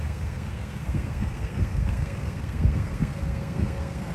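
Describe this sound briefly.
Wind buffeting the microphone in uneven gusts.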